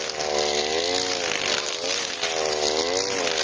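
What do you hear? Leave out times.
Alpina Star 55DP two-stroke gas trimmer running at high revs while cutting dense weeds.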